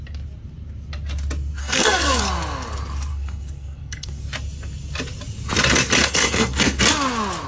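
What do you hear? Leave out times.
Pneumatic impact wrench hammering lug nuts loose to take a wheel off, in five separate bursts, one per nut. Each burst is a rapid rattle that ends in a falling whine as the tool spins down.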